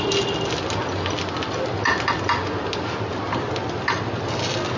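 Steel spoon clicking against a nonstick frying pan as a filled crepe is rolled over: three quick clicks about two seconds in and one more near four seconds, over a steady low hiss.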